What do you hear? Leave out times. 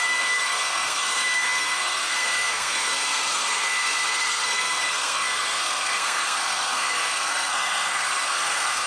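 Handheld hair dryer running steadily: a loud rush of blown air with a thin, high, steady whine from its motor.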